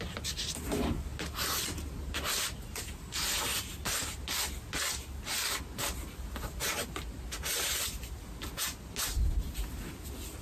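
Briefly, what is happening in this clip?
Paintbrush worked in circular strokes over sketchbook paper.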